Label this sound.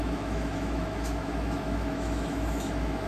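hum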